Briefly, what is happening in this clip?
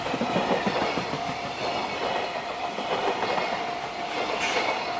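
Loaded freight container flatcars rolling past at speed, their wheels clattering rhythmically over the rail joints, with a steady high tone running underneath.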